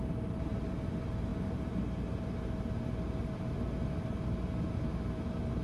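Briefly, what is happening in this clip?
Helicopter in flight heard from inside the cabin: a steady engine and rotor drone with a constant high-pitched tone over it.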